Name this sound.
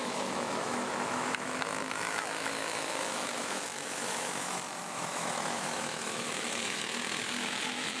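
go-kart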